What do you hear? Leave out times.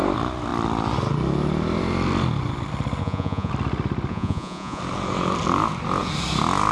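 Motocross dirt bike engine heard from on board, revving up and dropping back again and again as the rider works the throttle through the gears and corners.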